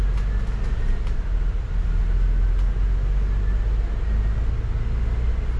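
Double-decker bus running, heard from the upper deck: a steady low engine rumble with a faint whine that slowly rises and falls, and a few light rattles in the first second or so.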